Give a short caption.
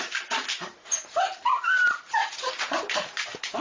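Dog yipping, whining and barking in rapid short bursts, the calls sliding up and down in pitch.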